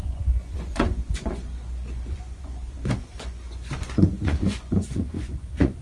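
Irregular light knocks and clicks, closer together from about two and a half seconds in, over a steady low rumble: footsteps and handling noise of a phone being carried through a doorway into a small room.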